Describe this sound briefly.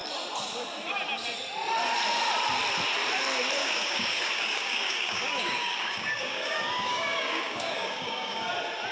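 A basketball bouncing and being dribbled on a gym's hard floor, the bounces echoing in the hall, amid spectators' voices and shouts.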